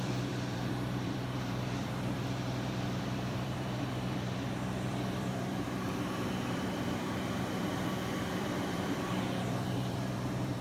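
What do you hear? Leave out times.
Steady drone of a light propeller plane's engine and propeller, heard from inside the cabin.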